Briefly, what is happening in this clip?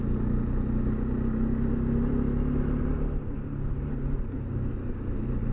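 Motorcycle engine running steadily at cruising speed, heard from the rider's own bike, its pitch shifting slightly a couple of times.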